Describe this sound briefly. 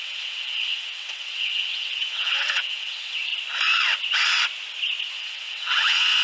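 Power drill running as a steel shelf bracket is fastened: a few short trigger pulls.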